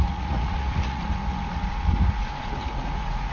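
Wind rumbling on the microphone aboard a small boat on open water, with a steady high-pitched hum throughout and a low knock about one and a half seconds in.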